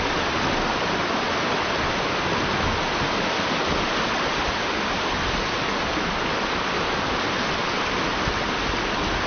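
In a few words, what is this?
river rapids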